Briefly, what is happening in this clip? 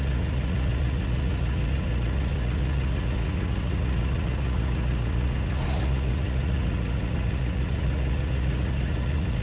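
Vehicle engine idling steadily, with a strong low hum and a few faint clicks.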